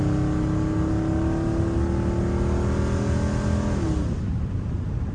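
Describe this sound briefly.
Dodge Charger Scat Pack's 392 (6.4 L) HEMI V8 pulling under throttle, heard from inside the cabin, its note slowly rising in pitch.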